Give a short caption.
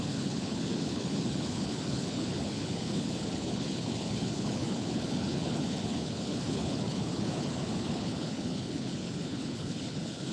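Steady wash of rough surf breaking on a sandy beach, with wind rumbling on the microphone.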